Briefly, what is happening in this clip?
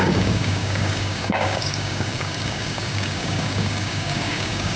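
Chicken pakora frying in hot ghee in a wok with a steady sizzle, broken by sharp metal clinks as a slotted steel spoon scoops the fried pieces out against the pan.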